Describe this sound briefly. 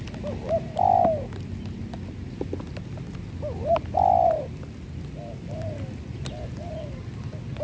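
Spotted dove cooing, a trained decoy bird calling.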